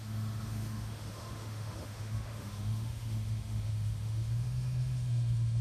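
Motorboat engines of a passenger boat and jet skis on a river, running with a steady low drone that rises a little in pitch about four and a half seconds in.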